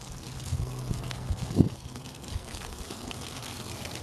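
Water from a garden hose spraying and splashing onto compost-filled strawberry planters, a steady hiss, with one brief thump a little under two seconds in.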